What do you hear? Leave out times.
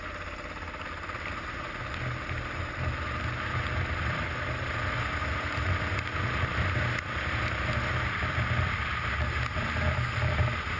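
Go-kart engine heard from on board the kart, its pitch rising and falling with the throttle.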